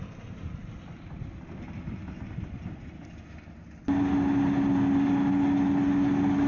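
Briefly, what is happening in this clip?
A tractor and forage wagon driving over stubble.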